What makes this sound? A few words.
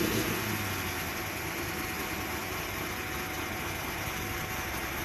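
car engine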